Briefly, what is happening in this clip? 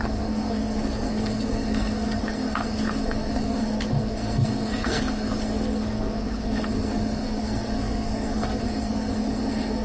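Steady electrical hum with scattered small clicks and taps as dachshund puppies eat dry kibble from their bowls.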